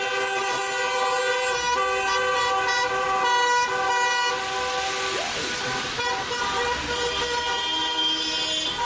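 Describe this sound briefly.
Many car horns honking at once in long, overlapping blasts of different pitches, sounded in protest by a slow convoy of cars, over the low rumble of traffic.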